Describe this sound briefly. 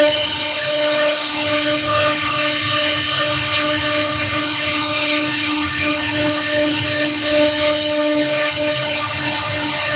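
CNC router spindle running at speed while its carving bit cuts into teak, a steady high whine with a row of overtones over a rough cutting hiss.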